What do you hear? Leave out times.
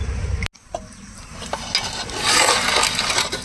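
Scattered clinks and taps of dishes and utensils, a few of them ringing briefly.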